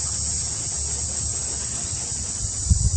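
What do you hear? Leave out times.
Steady, high-pitched chorus of insects droning without a break.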